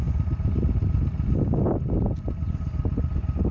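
Cruiser motorcycle's V-twin engine running loud and lumpy, with a couple of short throttle blips, one around the middle and another near the end.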